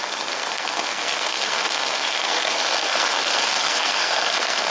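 Small fire catching in split kindling from a burning feather stick: a faint hiss of flame with a few scattered soft crackles, growing slowly louder.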